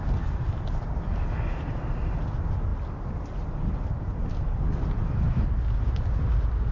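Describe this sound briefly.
Steady low wind rumble buffeting an action camera's microphone during a walk outdoors, with a few faint ticks scattered through it.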